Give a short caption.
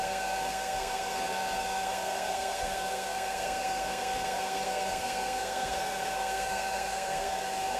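Hair dryer blowing steadily: an even rush of air with a constant motor whine.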